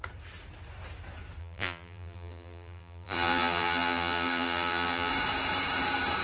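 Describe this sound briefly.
Cordless drill spinning an engine valve against its seat to lap it with valve-grinding compound.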